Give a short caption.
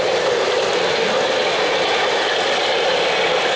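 Continuous rattling and whirring of O-gauge model trains running on three-rail track, mixed with the electric whir of slot cars racing on the adjoining track.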